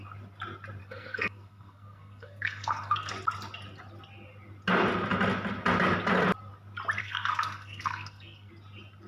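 Water splashing and dripping in an air cooler's water tank as hands move a clay pot and lift the small submersible pump out, water running off it. A louder burst of splashing about four and a half seconds in lasts under two seconds.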